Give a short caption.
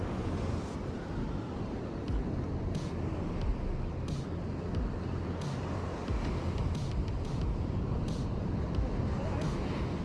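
Surf breaking and washing up a beach, with wind buffeting the microphone and a steady low rumble.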